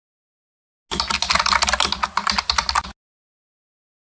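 A rapid run of computer-keyboard typing clicks, starting about a second in and lasting about two seconds before cutting off suddenly.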